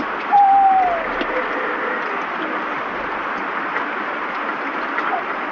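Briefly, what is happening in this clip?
Steady rain falling.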